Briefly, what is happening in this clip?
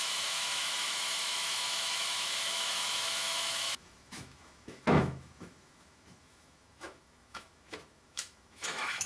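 Parkside PFDS 120 A2 flux-core wire welder: a snip as the welding wire is trimmed with pliers.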